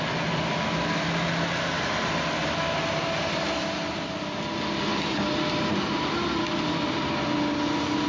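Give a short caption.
Hyundai tracked excavator's diesel engine running steadily under work.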